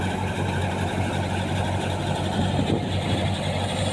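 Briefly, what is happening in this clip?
Tractor-powered wheat thresher running steadily under load, its machinery drone mixed with the tractor engine.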